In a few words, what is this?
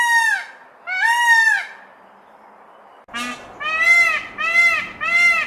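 peacock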